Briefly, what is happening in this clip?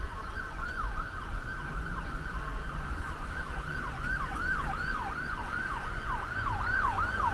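An emergency vehicle's siren sounding a fast, repeating up-and-down yelp.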